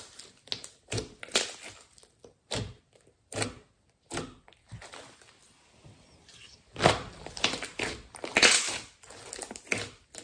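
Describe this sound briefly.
Thick slime squeezed, pressed flat and pulled by hand, giving irregular bursts of squelching and crackling with short pauses between.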